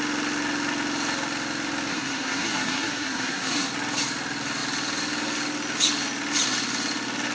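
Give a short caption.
Wilesco toy spindle press running, belt-driven from a model steam engine.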